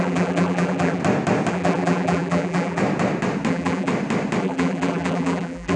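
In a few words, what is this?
hammer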